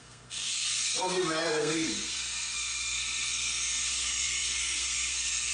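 Electric hair clippers switch on about half a second in, then run with a steady buzz while cutting at the hairline, with a brief voice sound over them.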